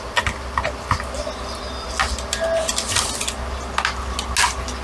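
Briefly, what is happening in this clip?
Irregular small clicks and knocks of a plastic-and-rubber power bank case being handled and pried at along its edges with a thin opening tool.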